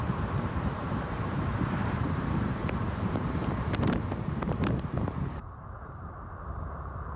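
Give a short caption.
Car driving along a road: loud rushing wind and road noise.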